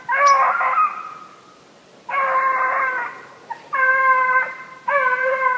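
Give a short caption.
Five-month-old beagles baying on a rabbit's track.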